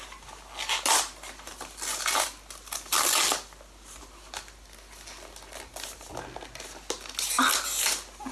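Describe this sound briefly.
Gift wrapping paper being torn off a present: a series of short, sharp rips with paper crinkling in between.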